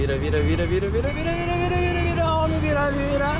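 A man's voice singing wordless, drawn-out notes that slide slowly up and down, over the steady low drone of the truck's engine heard from inside the cab.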